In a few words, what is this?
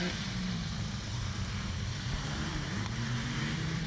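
ATV engine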